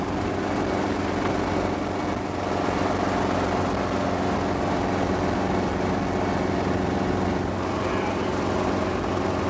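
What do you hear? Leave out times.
Hughes 269A piston helicopter in flight, heard from inside its open cabin: the four-cylinder piston engine and rotors drone steadily over a broad rush of air.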